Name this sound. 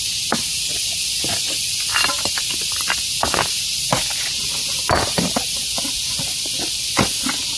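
hammer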